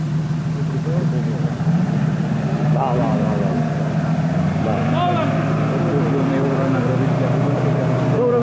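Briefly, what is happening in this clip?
Off-road 4x4 engine running with a steady low hum, with people talking in the background.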